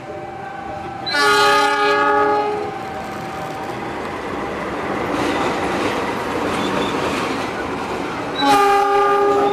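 CC206 diesel-electric locomotive sounding its multi-tone horn twice, a blast of about a second and a half some one and a half seconds in and another near the end, as it passes hauling empty flat wagons; engine and wheel noise swells in between. A level crossing warning signal alternates between two notes in the background at the start.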